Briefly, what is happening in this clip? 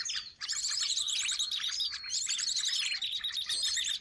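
A busy chorus of many small songbirds calling at once, a 'burung ribut' bird-lure mix of chirps, fast trills and repeated falling whistles with no pause. Such noisy mixed-bird tracks are played to draw wild birds in for trapping.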